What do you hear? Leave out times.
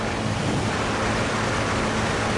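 Motorcycle engine running at steady highway speed under heavy wind rush over the microphone.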